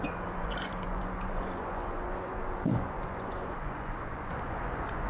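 A clay jug set down on a wooden table with a single dull knock about two and a half seconds in, followed a second later by a few light clicks, over a steady outdoor background hiss.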